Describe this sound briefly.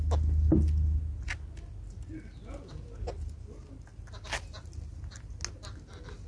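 Red-billed hornbills pecking seed off a wooden stump: scattered sharp taps and clicks of their bills.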